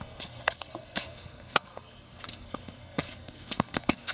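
Tennis balls struck by rackets and bouncing on a hard court: a string of sharp pops at uneven intervals, with a quick run of several near the end.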